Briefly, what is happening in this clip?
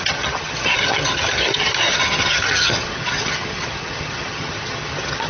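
Charred firewood knocking and scraping in a metal fire bowl as pieces are set on its grate by hand.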